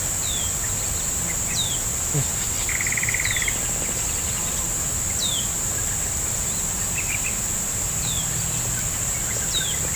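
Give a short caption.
Steady high-pitched insect drone.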